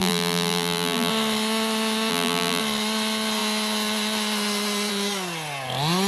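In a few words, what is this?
chainsaw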